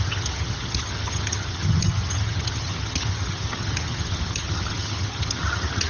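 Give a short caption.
Metal circular knitting needle tips clicking together, faint and irregular, as stitches are worked.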